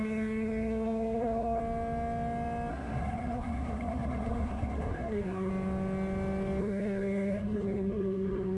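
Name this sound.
car engine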